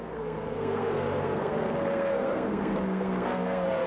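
Several race car engines running at full throttle on the track, a steady loud drone whose pitch drifts slowly lower.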